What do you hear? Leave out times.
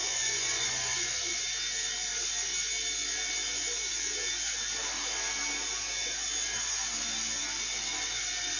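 Small electric RC helicopter flying: a steady high-pitched whine of its motor and spinning rotor blades.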